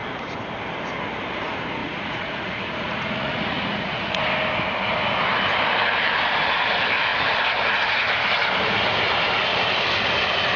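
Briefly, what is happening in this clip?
Airbus A400M's four turboprop engines and propellers during a low airshow flypast, a steady loud rushing drone.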